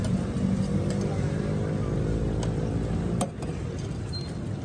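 Steady low rumble of engine and traffic noise, with a pitched engine hum in the middle and a few light metal clicks. A sharp click comes about three seconds in, after which the rumble drops a little.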